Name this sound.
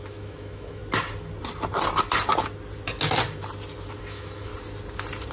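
spoon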